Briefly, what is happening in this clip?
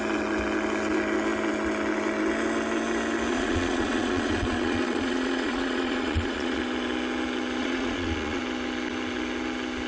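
Motor of a radio-controlled model boat running with a steady pitched tone.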